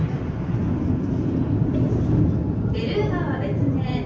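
Indistinct chatter of many people over a steady low rumble of hall noise, with one voice rising more clearly about three seconds in.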